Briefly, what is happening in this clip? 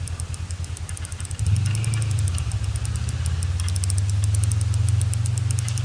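Fishing reel being cranked: a fast, steady mechanical ticking throughout.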